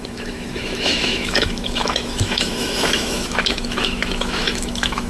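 Chewing a bite of pepperoni pizza with a cauliflower-and-mozzarella crust, with many small mouth clicks and smacks throughout.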